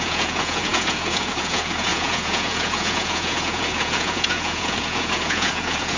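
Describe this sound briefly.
Diesel tractor engine running steadily while a Sulky HRV130.9 vineyard rotary harrow's spinning tines churn compacted gravel, with a constant rattle and clatter of stones knocking against the steel tines and housing.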